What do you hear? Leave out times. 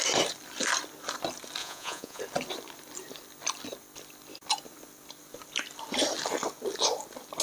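A person chewing and biting mouthfuls of puri soaked in chicken curry, eaten by hand: a continuous run of short smacks and clicks from the mouth, with louder bites now and then.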